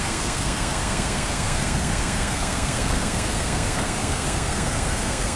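Steady rushing of a large waterfall, a continuous even noise with no breaks.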